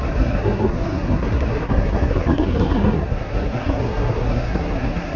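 BMW R1200GS boxer-twin motorcycle running steadily at road speed, its engine note half buried under heavy wind noise on the microphone.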